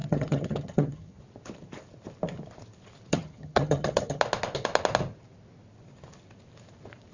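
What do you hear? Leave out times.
Wire whisk stirring stiff cookie dough in a stainless steel bowl.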